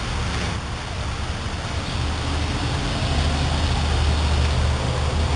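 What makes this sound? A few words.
tent clips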